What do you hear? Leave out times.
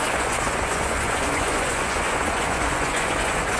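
Heavy typhoon rain falling steadily, drops splashing on a wet floor in an even hiss.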